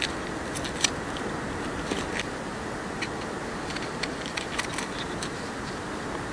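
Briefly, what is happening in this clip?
A knife cutting raw vegetables (onion, cucumber, green bell pepper) against a small wooden board.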